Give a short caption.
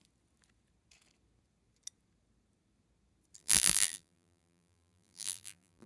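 Thin plastic zip-lock bags crinkling and crackling in dense bursts as modelling clay is squeezed and peeled out of them; after a quieter stretch, a few short sharp rips.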